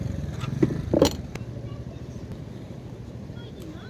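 A scooter's hinged seat being swung down over the under-seat storage and shut with a short thud a little over a second in, over a low rumble.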